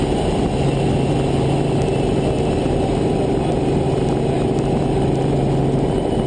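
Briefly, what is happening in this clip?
Helicopter engine and rotor running steadily, heard from inside the cabin as it descends to land, with a steady low hum.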